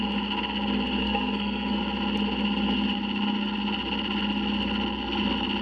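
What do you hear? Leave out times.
Milling machine cutting the inside of a thick metal T6 exhaust flange with an end mill.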